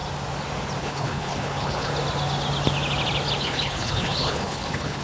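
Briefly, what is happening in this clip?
Outdoor ambience with songbirds.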